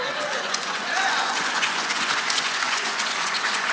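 Audience applauding: a steady spread of many hands clapping, with a few faint voices mixed in.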